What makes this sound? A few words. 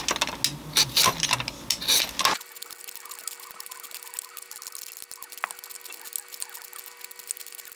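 knife chopping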